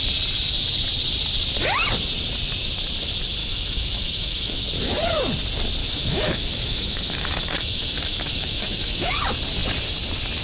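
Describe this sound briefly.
A steady high-pitched insect chorus trills throughout. Over it come scattered clicks, rustles and a few short zip-like sweeps as a nylon dome tent is handled at its corners and door.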